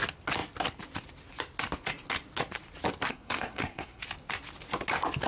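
A tarot deck being shuffled by hand: an irregular run of quick, soft card slaps and flicks.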